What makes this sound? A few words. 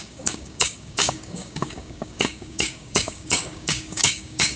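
chopping and grating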